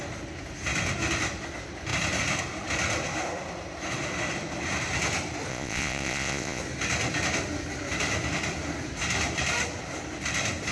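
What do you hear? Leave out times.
Freight train cars rolling past at close range.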